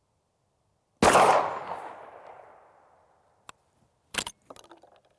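A single 12-gauge shot from a Greener GP Martini-action single-shot shotgun, a loud blast about half a second in that echoes and fades over a second and a half. A few sharp metallic clicks follow near the end as the Martini action is opened.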